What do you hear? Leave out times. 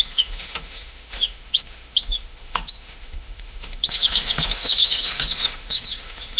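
Chicks (baby chickens) peeping: many short, high peeps, thick and overlapping in three busy stretches, sparser and scattered in between.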